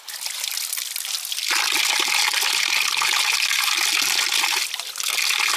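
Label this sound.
water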